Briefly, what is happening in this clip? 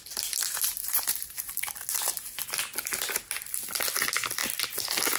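Thin clear plastic bag crinkling as soft pink slime is squeezed out of it and pulled away from its sides, a continuous run of crackles.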